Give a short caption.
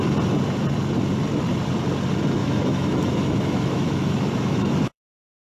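Harley-Davidson XL1200T Sportster SuperLow's 1200 cc V-twin engine running steadily while the bike is ridden along the road.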